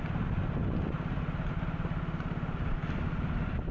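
Motorcycle engine running steadily on the move, with its even low pulsing over road noise.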